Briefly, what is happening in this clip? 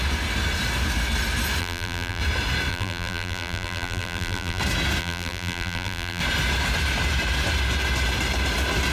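Open freight gondola wagons of a long train rolling steadily past: a deep rumble of wheels on the rails, with clickety-clack of wheelsets over the rail joints and a steady high ringing from the wheels and rails.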